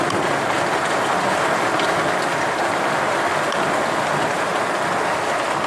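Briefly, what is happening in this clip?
Heavy thunderstorm rain pouring steadily.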